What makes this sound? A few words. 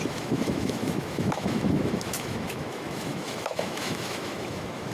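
axe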